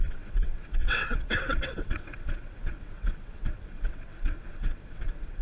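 A runner's footsteps on grass heard through a chest-worn camera: steady thuds about three a second. There is a short, louder burst of noise about half a second in.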